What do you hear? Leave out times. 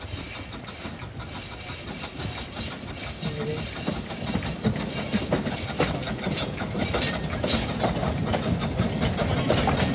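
Narrow-gauge steam train on the Talyllyn Railway approaching and running past, growing steadily louder, with its wheels clicking over the rail joints.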